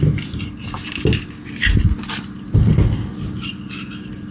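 Handling noise from a small circuit board being turned over and repositioned in the plastic jaws of a helping-hands clamp: several soft knocks and rubs over a faint steady hum.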